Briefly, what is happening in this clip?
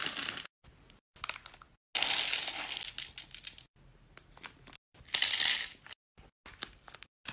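Small beads rattling and pouring into hard plastic bead-organizer boxes, heard as a run of short handling clips that start and stop abruptly.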